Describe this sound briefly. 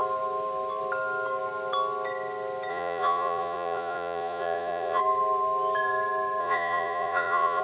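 Wind chimes ringing, single clear notes struck at irregular intervals and each ringing out, over a steady, slightly pulsing drone of several held low tones.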